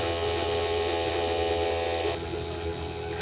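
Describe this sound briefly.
Kanu Barista capsule coffee machine's pump running steadily as it brews coffee into a glass mug of ice.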